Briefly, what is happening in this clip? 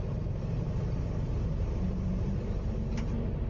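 MAZ-206 city bus heard from on board, its engine and road rumble running steadily.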